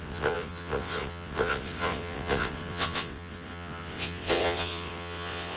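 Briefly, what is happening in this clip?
Cooking-utensil clatter over a steady low rumble of street traffic.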